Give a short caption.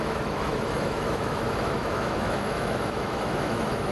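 Boeing 737-800's CFM56-7B jet engines running as the airliner decelerates on its landing roll, a steady loud jet rumble and rush.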